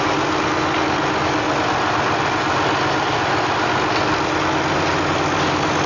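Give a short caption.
County 1124 tractor's diesel engine running steadily at working revs while its log crane operates.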